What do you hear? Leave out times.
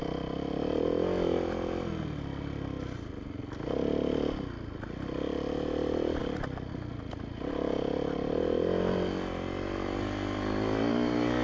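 Yamaha YZ dirt bike engine being ridden, its pitch climbing and dropping again and again with the throttle.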